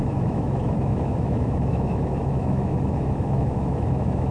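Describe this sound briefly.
Diesel engine and road noise of a MAZ Zubr truck crane under way, a steady low drone.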